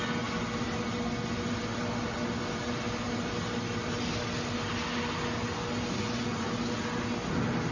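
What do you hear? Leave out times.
Factory machinery noise, running steadily with a constant hum.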